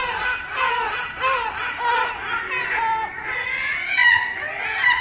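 Several gulls calling over and over, a run of bending, plaintive calls about two a second that overlap at different pitches, with the loudest call about four seconds in.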